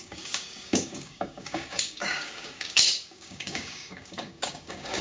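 Metal bar clamps being unscrewed and lifted off a clamped mould board: a string of sharp metallic clicks, knocks and clatters, loudest about a second in and again at three seconds.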